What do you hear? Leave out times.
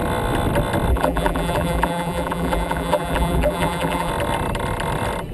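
Wind buffeting the microphone on a sailboat under way, with water rushing along the hull, a steady rumble throughout.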